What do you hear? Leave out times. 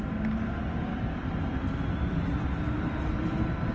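Cabin noise of an MTR M-Train electric multiple unit pulling out of a station: a steady low running rumble with a thin motor whine that rises gently in pitch as the train picks up speed.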